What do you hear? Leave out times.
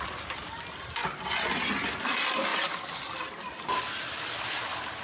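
A long-handled ladle stirring a large pot of boiled chana dal paste, the thick mixture sloshing.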